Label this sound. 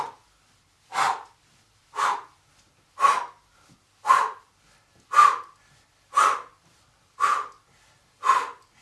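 breathing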